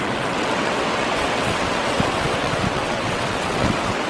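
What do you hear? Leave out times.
Gulf of Mexico surf washing in over shallow sand.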